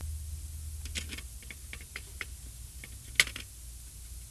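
Irregular small clicks and taps of a Phillips screwdriver and small screws against the mainboard's sheet-metal casing as the board is screwed down, the loudest about three and a half seconds in, over a low steady hum.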